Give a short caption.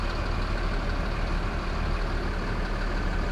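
Mercedes-Benz city bus with a four-cylinder engine, heard from the driver's seat while driving: steady engine and road noise under a thin, high, steady whine.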